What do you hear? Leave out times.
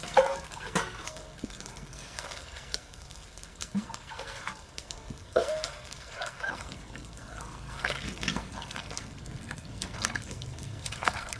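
Water sloshing and trickling as leafy greens are washed by hand in an aluminium basin.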